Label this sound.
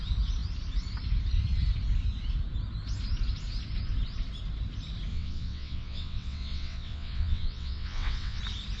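bird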